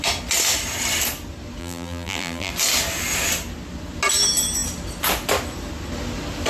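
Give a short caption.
Sharp metallic clinks and clanks from a steel automatic-transmission flexplate and its bolts being worked off a Ford 390 FE V8's crankshaft and set down on a concrete floor.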